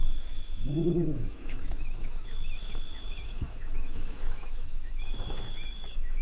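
Wild animal sounds: a short, low animal call that rises and falls about half a second in. Around it, a high steady whistle-like call repeats every two to three seconds, with faint high chirps between.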